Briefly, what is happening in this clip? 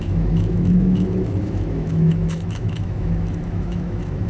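Prairie dog gnawing and crunching a dry biscuit with its front teeth: irregular crisp clicks, over a low steady hum.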